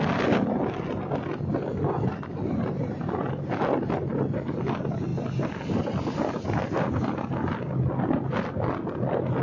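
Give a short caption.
Wind rushing and buffeting over the microphone of a moving motorcycle, with a faint steady engine hum and road noise underneath.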